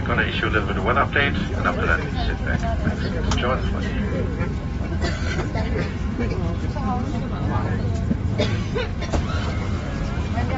Madeira airport - flight AB2307
flight announcement before take off